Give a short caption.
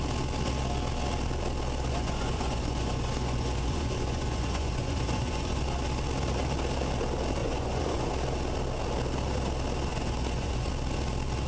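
Airbus EC175's twin Pratt & Whitney PT6C-67E turboshaft engines running steadily on the ground, heard from inside the cockpit: a constant low drone with a steady high turbine whine over it.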